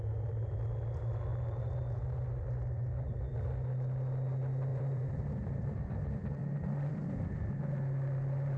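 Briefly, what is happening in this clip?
Yamaha XJ900N inline-four motorcycle running at speed, under a heavy, steady low rumble from wind on the microphone.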